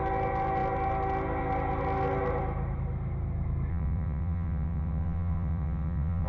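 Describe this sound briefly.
CSX diesel freight locomotives blowing a multi-tone air horn for the grade crossing.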